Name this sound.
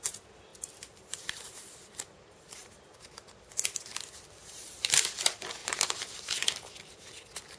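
plastic film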